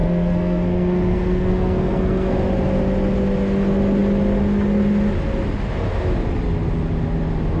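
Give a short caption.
Toyota MR2 Spyder engine heard from inside the cabin at speed on track, over steady tyre and road noise.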